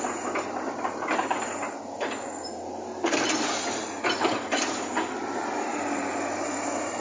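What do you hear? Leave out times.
Komatsu PC200 hydraulic excavator travelling on its steel crawler tracks: the diesel engine runs under load while the tracks clank and rattle, with a few louder knocks. A thin high whine drifts up and down in pitch throughout.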